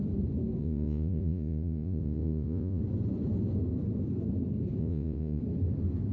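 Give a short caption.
Pipe-loaded flatcars of a freight train rolling past close by: a loud, steady low rumble of steel wheels on rail.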